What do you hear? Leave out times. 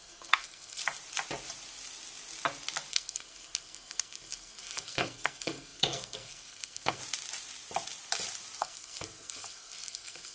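Fried rice sizzling in a frying pan while a wooden spatula stirs and breaks up lumps of rice, with frequent sharp knocks and scrapes of the wood against the pan over a steady sizzle.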